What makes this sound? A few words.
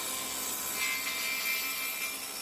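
table saw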